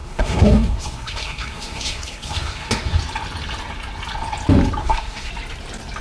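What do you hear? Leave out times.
Kitchen tap running into a stainless steel sink, with water splashing, and a few sharp knocks of pans and dishes being moved in the sink.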